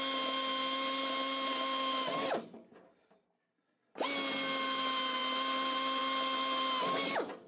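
High-speed pneumatic air drill run twice, drilling two rivet holes through an aluminium aircraft skin panel. Each run lasts about three seconds, a steady whine over rushing air hiss, and winds down with a falling pitch when the trigger is let go.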